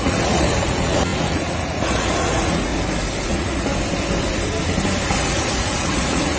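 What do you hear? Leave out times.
Steady mechanical din of many industrial sewing machines running on a garment factory floor, with a Siruba 747 overlock machine stitching close by.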